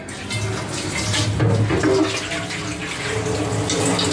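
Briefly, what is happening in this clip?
Kitchen tap running into a steel sink, water splashing into a plastic tub as fish pieces are rinsed, with a few sharp knocks of the tub and plate against the sink.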